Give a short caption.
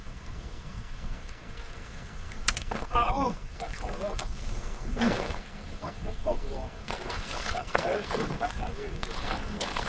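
A big hooked fish splashing and thrashing at the lake surface as it is played in and netted, with excited shouts and laughter from the anglers over a steady low hum.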